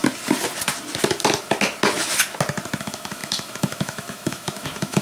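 Fingertips and painted fingernails tapping on a cardboard box: quick, irregular light taps, several a second, as ASMR tapping.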